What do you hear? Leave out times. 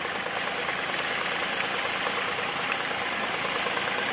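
Fordson Dexta tractor's engine running steadily as it pulls a mounted plough through the soil, growing a little louder as the tractor comes closer.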